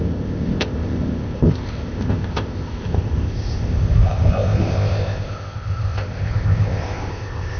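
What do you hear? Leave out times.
A rock-crawling 4x4's engine working over boulders.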